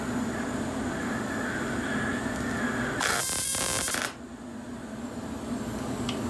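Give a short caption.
TIG welding arc burning steadily on a small steel hose fitting: a continuous hiss over a steady hum.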